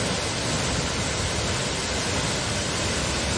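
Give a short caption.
Waterfall crashing into a shallow rock pool: a steady, loud rushing noise.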